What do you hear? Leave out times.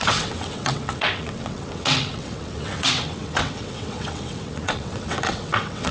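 Plastic snap clips of a Toshiba Satellite L50D's bottom case clicking loose one after another as the case is pried away from the palm rest. The clicks come at irregular intervals, with a few short scraping rubs of plastic on plastic.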